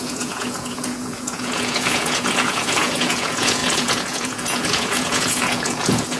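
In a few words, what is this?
simmering pan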